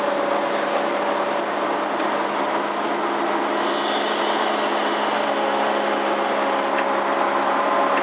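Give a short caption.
Interior ride sound of a MAN Lion's City G articulated city bus (Euro 6) under way: a steady diesel and drivetrain drone with a whine that drifts slowly up and down in pitch.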